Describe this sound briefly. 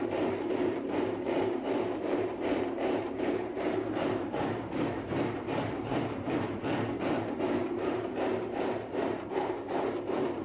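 Maksindo MKS 900 electric noodle-cutting and dough-sheeting machine running, its rollers and cutter turning as a dough sheet is cut into noodles. A steady mechanical running sound with a quick, regular pulse throughout.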